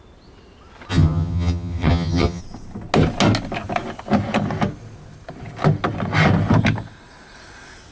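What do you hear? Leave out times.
Knocks and clatter from handling an electric sandwich maker: its lid opened on a toasted sandwich and its plug pulled from the socket.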